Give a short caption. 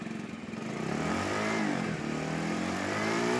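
Bajaj Pulsar 150 BS6's single-cylinder engine through its stock exhaust.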